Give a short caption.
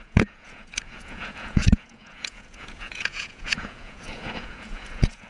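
Grass and weeds brushing and scraping against a camera on a dog's collar as the dog noses through the grass, with a few sharp knocks and clicks of the camera and collar, two of them ringing briefly.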